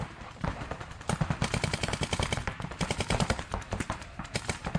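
Paintball markers firing rapid strings of shots, several guns at once, in quick overlapping bursts. The firing slackens briefly about a second in and again near the end.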